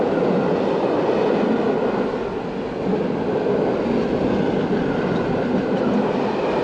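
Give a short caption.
Long freight train of covered wagons rolling past close by.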